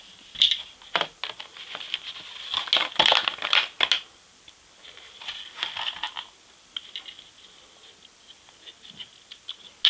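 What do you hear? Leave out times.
Plastic blister packaging crinkling and tearing as it is opened, in irregular bursts, with scattered clicks and taps as the plastic dog repeller and its battery are handled; one sharp click late on.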